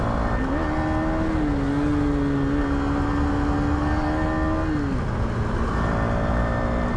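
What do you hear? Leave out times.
Motorcycle engine running under heavy wind and road rush while riding.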